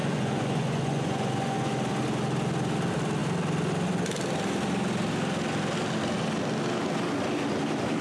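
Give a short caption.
Several small garden tractor engines running as the tractors drive past one after another, a steady engine drone. The pitch mix shifts as different machines pass.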